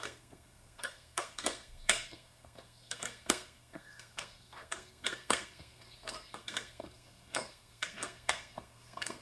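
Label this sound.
hand tool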